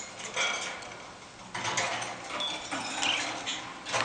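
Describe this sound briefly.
Two budgerigars chattering softly with short squeaky chirps while they touch beaks, with a few sharp metallic clinks now and then.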